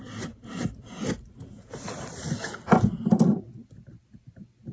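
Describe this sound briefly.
A blade cutting through the sealed flap of a cardboard Lego box: a quick run of short scraping strokes.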